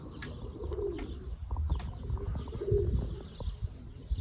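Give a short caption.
Pigeons cooing over and over, with small birds chirping higher up and a low rumble underneath.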